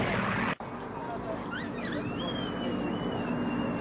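Yak-52 radial engines and propellers of a formation flypast, loud at first and cut off abruptly just under a second in. After that, more distant aircraft engine hum slowly grows, with a thin high whistle held for about two seconds near the end.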